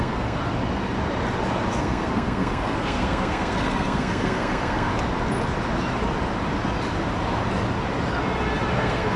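Steady city street traffic noise: the running engines and tyres of passing vehicles.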